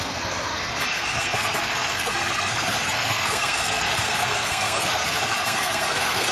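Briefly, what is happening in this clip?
Water gushing from the spillway pipes of a miniature model dam onto a spinning paddle turbine, a steady rushing.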